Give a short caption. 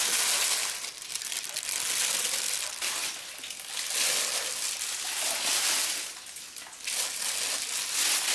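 Crinkling rustle of plastic-gloved hands handling soaked sticky rice and jackfruit pieces at a wooden rice steamer.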